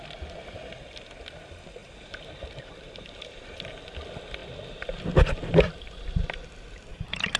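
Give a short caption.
Muffled underwater water noise heard through a waterproof action-camera housing held below the surface.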